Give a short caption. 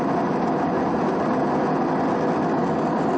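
Cabin noise of an Airbus A320 jet airliner in flight: the engines and the airflow over the fuselage make a loud, steady drone with a few faint hums in it, heard from a window seat.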